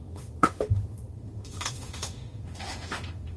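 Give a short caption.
Scattered knocks and clinks of camping gear being handled.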